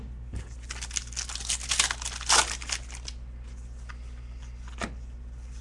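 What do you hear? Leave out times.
Hands handling basketball trading cards.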